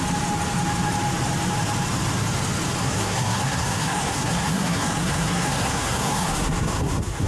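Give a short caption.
A 2001 Dodge Ram 1500's 3.9L V6 engine idling steadily, with a faint thin whine above the engine hum.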